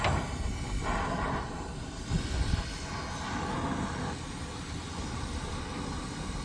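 Brazing torch flame hissing steadily as it heats a compressor's copper refrigerant line to free the brazed joint. There is a sharp tick near the start and a few brief louder swells and low knocks as the pipe is worked with pliers.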